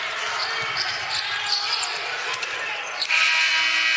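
Basketball dribbled on a hardwood court. A little over three seconds in, the arena's end-of-period horn starts: a loud, steady buzz that ends the first half.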